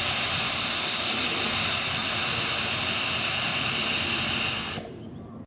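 Miniature 7¼-inch gauge steam locomotive letting off a loud, steady hiss of steam, which drops away sharply about four and a half seconds in.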